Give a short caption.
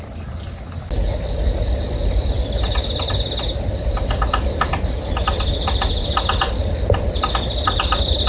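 Insects chirping in repeated high, pulsing trills over a low steady rumble.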